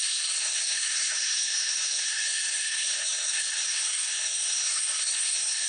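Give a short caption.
Inexpensive electric angle grinder with an aluminum grinding disc running under load, grinding old weld off an aluminum tube.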